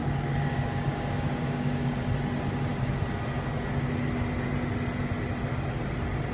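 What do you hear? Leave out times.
Standing electric train at a station platform, its ventilation and electrical equipment humming steadily with several steady tones.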